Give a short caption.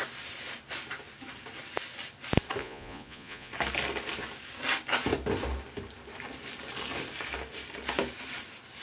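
Soapy scrub sponges with scouring pads squeezed by hand in a basin of suds: wet squishing and sloshing in repeated bursts at an uneven pace, with a couple of sharp clicks.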